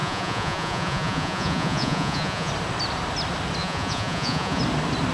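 A small bird singing a run of about a dozen short, high notes, each sliding quickly downward, at about three a second, starting about a second in. Beneath it runs a steady low rumble.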